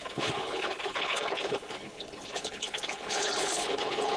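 Oil draining out of a bicycle frame's tubes, a faint steady trickle that sets in about halfway through, after a few light knocks as the frame is turned on the workstand.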